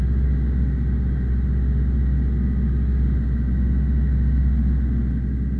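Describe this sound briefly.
Ursus C-355 tractor's four-cylinder diesel engine, heard from inside the cab, pulling a two-furrow plough through hard ground.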